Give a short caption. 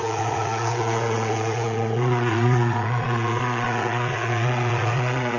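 Pulse-jet thermal fogging machine running with a loud, steady buzzing drone while it blows out insecticide fog.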